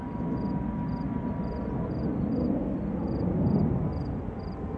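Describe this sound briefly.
A distant aircraft passing over.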